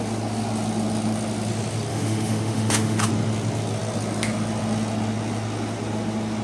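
Steady low mechanical hum, with a few light clicks from a stainless-steel dog bowl of kibble being handled and set down on a wooden floor: two in quick succession about three seconds in, and one more about a second later.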